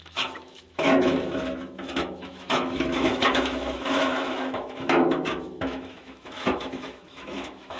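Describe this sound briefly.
Metal wire rack loaded with chickens being lowered into a steel barrel, scraping and knocking against the drum, which rings.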